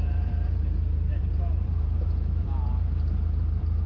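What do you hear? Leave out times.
Steady low rumble of a vehicle driving along a road, heard from inside the moving vehicle.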